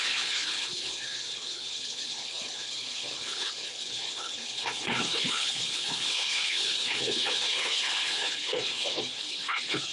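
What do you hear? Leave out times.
Pieces of raw duck meat in water being stirred with a wooden spatula in an aluminium pot on the stove.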